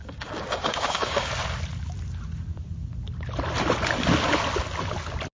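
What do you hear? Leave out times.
Bluefish splashing and thrashing at the water's surface as they feed.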